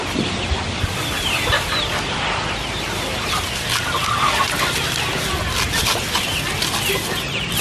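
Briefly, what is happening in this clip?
Chickens clucking, with lemongrass leaves rustling and stalks cracking as hands pull at the base of the clump.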